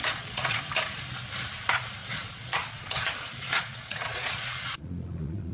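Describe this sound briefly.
Meat, onions and diced potatoes and carrots sizzling in a stainless steel pan while a spatula stirs them, with frequent sharp clicks and scrapes of the spatula against the pan.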